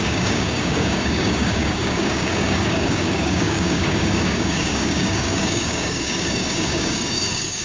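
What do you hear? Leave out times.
Freight train cars, covered hoppers and boxcars, rolling past with a steady rumble of steel wheels on rail and thin high wheel squeals coming and going.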